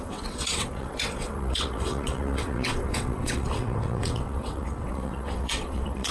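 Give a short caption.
A man eating pork kimchi stew with metal chopsticks: quiet chewing and mouth smacks, with a scattering of short sharp clicks from the chopsticks and mouth.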